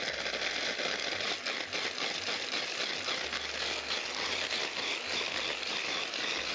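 Electric hand blender with its mini chopper attachment running steadily, its blades grinding chunks of Parmesan cheese that rattle against the bowl as the unit is lifted and shaken.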